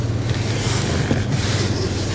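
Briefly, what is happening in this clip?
Land Rover Discovery 3 engine idling, a steady low hum, with a few short swells of hiss over it.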